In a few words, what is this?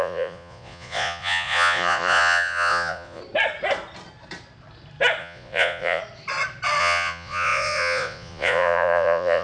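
rooster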